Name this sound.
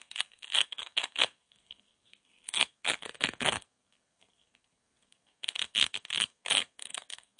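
velcro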